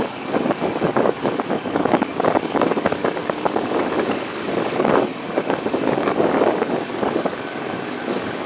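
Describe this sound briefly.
Motorcycle riding in traffic.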